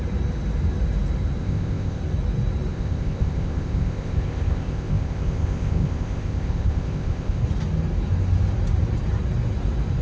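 Airbus A320 cabin sound while taxiing onto the runway: a steady low rumble from the jet engines running at low power, with faint steady tones above it.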